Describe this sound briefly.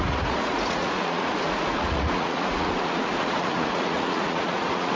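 Fast, high river water rushing steadily over a rocky riffle.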